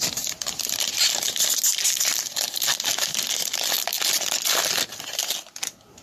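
A Panini Select football card pack's wrapper crinkling and tearing as it is ripped open by hand: a dense run of crackles lasting about five seconds that dies away near the end.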